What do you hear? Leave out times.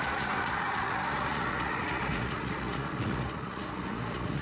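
Steady road and engine noise of a moving car, with faint regular ticks over it.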